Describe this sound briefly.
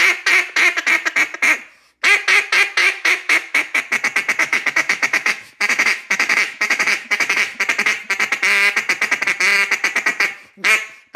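Rim-cut RNT Mondo cutdown duck call blown by hand in a run of quacks, fast chatter and a rolling feed call.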